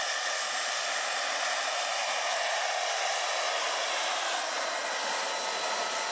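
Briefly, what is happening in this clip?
Jakadofsky Pro 6000 gas turbine of a large model Gazelle helicopter running with a steady high whine.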